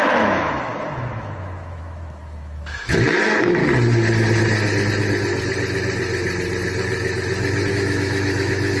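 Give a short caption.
A motor vehicle engine revving up and down.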